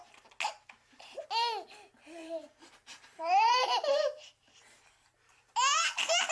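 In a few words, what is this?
baby laughter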